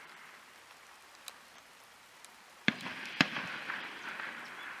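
Distant gunfire from an army firing range: two sharp shots about half a second apart near the middle, after a couple of fainter cracks.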